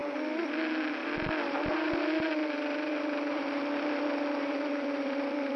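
Multirotor drone's electric motors and propellers whining steadily, close to the onboard camera's microphone, the pitch drifting slightly with throttle; a few sharp clicks around one and a half seconds in.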